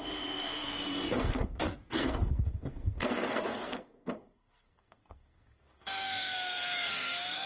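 Cordless drill boring through sheet-metal door skin, running in several stop-start spurts, then a short pause. About five and a half seconds in, an angle grinder with a cut-off wheel starts cutting the sheet metal with a steady, loud, high whine.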